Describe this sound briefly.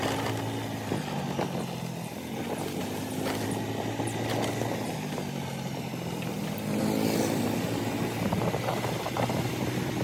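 Small motor scooter engine running under way, its pitch rising and falling repeatedly as the rider speeds up and slows down.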